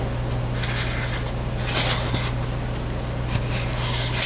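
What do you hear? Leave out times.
Steady low electrical hum.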